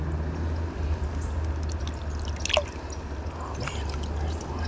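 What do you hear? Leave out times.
Shallow river water sloshing and dripping around a landing net as hands work at a trout held in it, over a steady low rumble.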